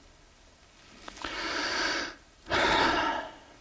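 A man breathing in softly, then letting out a short, louder sigh.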